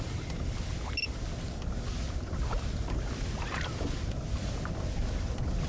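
Steady low rumble of light wind on the microphone over a kayak drifting on open water. A few faint small clicks and one very short high chirp come about a second in.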